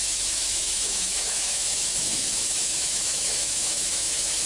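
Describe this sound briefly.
Automatic spray-painting line running: a loud, steady hiss of atomised paint and compressed air.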